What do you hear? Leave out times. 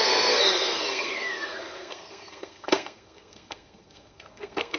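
Philco Up Right 2000 W upright vacuum cleaner switched on.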